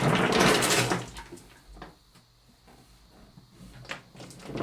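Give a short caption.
Dozens of paint-coated marbles rolling in a rush across paper in a large wooden-framed tray as it is tilted back and forth, knocking against each other and the wooden sides.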